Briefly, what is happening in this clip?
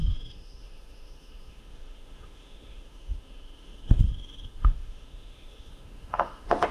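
Insects chirping steadily, a repeating high chirp, with several loud rustling noises over it.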